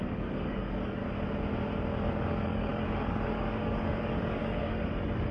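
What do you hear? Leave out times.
Yamaha MT-07's parallel-twin engine with a Jeskap GP carbon exhaust running steadily at cruising speed in fifth gear, its note shifting only slightly a few times, over a steady rush of wind and road noise.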